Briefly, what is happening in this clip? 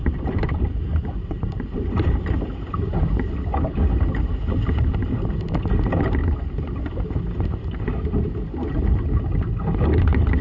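Gusty wind buffeting the camera's microphone while choppy water slaps against a small boat's hull: a steady low rumble with a few louder irregular thumps.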